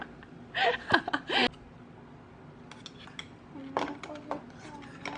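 Metal spoon clinking and scraping against a stainless-steel bowl in several short runs of quick clinks.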